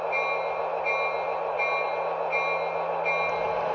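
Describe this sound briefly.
Lionel LionChief RS-3 diesel model locomotive's sound system playing a steady diesel engine rumble.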